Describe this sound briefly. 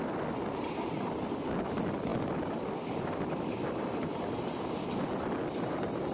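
Loaded grain hopper wagons of a freight train rolling past at close range: a loud, steady rumble with the wheels clicking and clattering on the rails.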